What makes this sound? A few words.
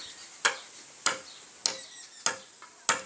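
bamboo chopping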